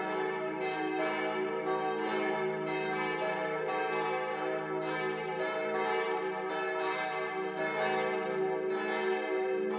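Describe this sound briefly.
Church bells ringing together as a partial peal (Teilgeläut), several bells swinging so that their strokes overlap in a continuous, irregular stream over a steady lasting hum.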